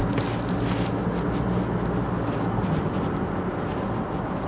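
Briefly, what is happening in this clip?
Steady in-cabin running noise of a 2016 Mitsubishi Shogun 3.2 DI-DC four-cylinder turbodiesel on the move: a low, even engine hum under road and tyre noise.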